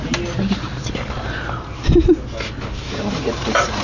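Handling noises: a few light clicks and knocks of objects being moved, with a heavier thump about halfway through, under faint voices.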